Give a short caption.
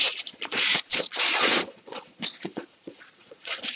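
Cardboard product box being handled and opened.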